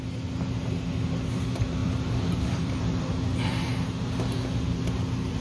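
A steady low mechanical hum in the background, with a brief faint rustle about three and a half seconds in.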